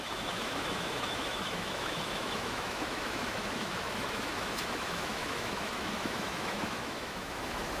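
Fast, shallow river water rushing and breaking around the waders, a steady noise of flowing water.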